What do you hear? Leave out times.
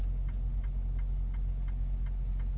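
Diesel engine of a Freightliner Cascadia semi truck running at a steady idle, heard from inside the cab.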